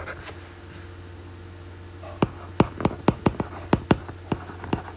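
Stylus tip tapping on a tablet's glass screen while handwriting: one small click at the start, then from about two seconds in a quick, irregular run of short clicks, several a second.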